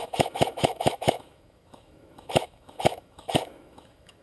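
Airsoft rifle firing single shots in quick succession, about five a second for just over a second. After a short pause it fires three more, about half a second apart.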